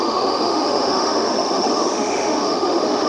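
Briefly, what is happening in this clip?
Rushing white water tumbling over rocks and small falls in a stream, a steady noise. The sound briefly swells.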